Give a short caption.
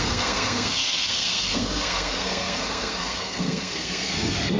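LB&SCR A1X Terrier tank locomotive.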